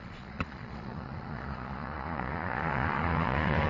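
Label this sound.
puppy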